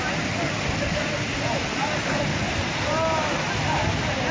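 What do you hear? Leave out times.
Steady rush of falling water from a waterfall into a swimming pool, under the overlapping chatter of a crowd of people.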